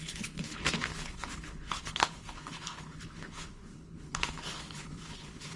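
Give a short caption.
US dollar bills being counted by hand: soft, crisp paper rustles and flicks, one after another at an irregular pace, as notes are peeled off a stack.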